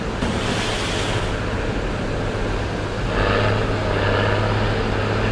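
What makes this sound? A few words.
machinery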